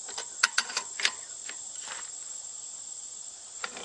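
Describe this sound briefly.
Pipe wrenches clinking, knocking and scraping on a galvanized steel well pipe as a fitting is unscrewed. The metal clicks are scattered.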